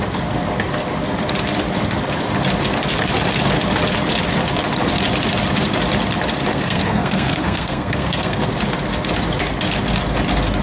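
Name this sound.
rain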